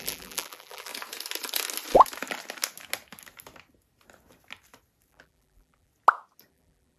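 Plastic snack packets and a sticker sheet in a plastic sleeve crinkling and rustling as they are handled, dense for about four seconds, then a few scattered crackles. Two sharp clicks stand out, one about two seconds in and one about two-thirds of the way through.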